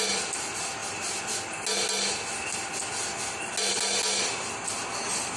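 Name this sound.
engine valve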